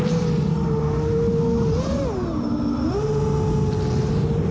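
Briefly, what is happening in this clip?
Long-range FPV quadcopter's motors and propellers whining.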